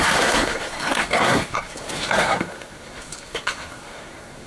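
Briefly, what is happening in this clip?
Rubble and broken tile pieces being scraped up off a stone floor and tipped into a metal wheelbarrow. A run of dense scraping comes first.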